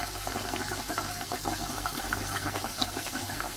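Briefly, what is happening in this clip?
Sweet flour-dough tikkiyas deep-frying in oil in a karahi over a low flame: a steady, quiet sizzle with constant fine crackling.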